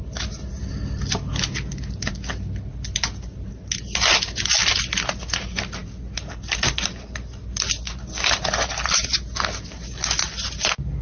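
Wax paper wrapper of a 1990 Donruss baseball card pack being torn open and crinkled by hand, starting about three and a half seconds in as a run of short, irregular tearing and crackling bursts.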